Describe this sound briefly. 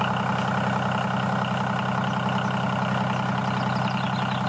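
Tractor engine idling steadily, with an even, rapid low chug.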